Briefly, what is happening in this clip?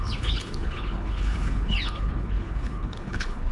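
Many quick, high, falling bird chirps mixed with sharp clicks and knocks as grey go-away-birds flap, land and peck at fruit on a wooden feeder, over a low rumble.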